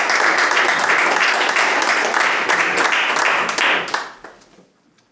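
Audience applauding, a dense patter of many hands clapping that fades out after about four seconds.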